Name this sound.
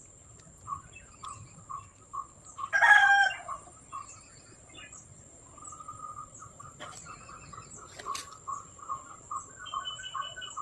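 chicken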